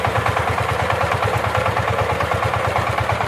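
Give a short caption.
Single-cylinder diesel engine of a Sifang two-wheel power tiller running with an even, rapid beat.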